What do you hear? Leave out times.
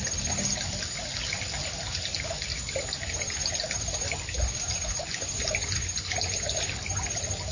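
Small shallow stream trickling over stones, a steady even water sound, under a constant high-pitched buzz.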